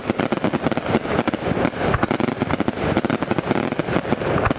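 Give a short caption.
Daytime fireworks.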